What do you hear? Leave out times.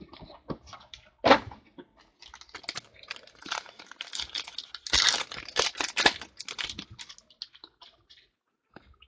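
Crinkling and crackling of plastic wrap, cardboard and foil as a box of trading cards and its foil packs are unwrapped and torn open by hand.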